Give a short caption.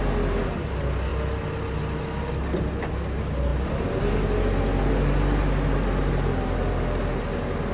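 A lift truck's engine running steadily with a low rumble and a wavering whine as the forks work at a lumber stack, heard from the operator's cab.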